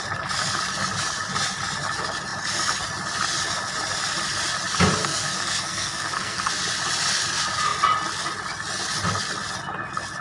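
Chicken macaroni soup simmering in an electric rice cooker, a steady hiss, as salt is poured into the broth from a bag. A single light knock about five seconds in.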